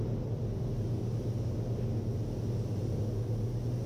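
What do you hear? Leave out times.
Paint spray booth ventilation running: a steady, loud rush of moving air with a low hum underneath.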